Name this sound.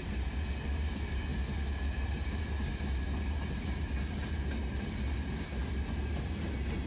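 freight train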